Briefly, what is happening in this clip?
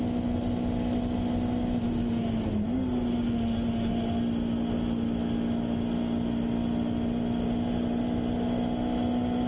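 Honda S2000's four-cylinder engine running at steady high revs, heard from inside the cabin.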